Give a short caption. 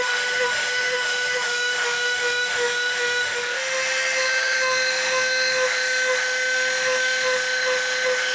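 Dremel rotary tool with a sanding drum running at high speed against EVA foam, grinding a soft rounded edge: a steady high-pitched whine over a sanding hiss.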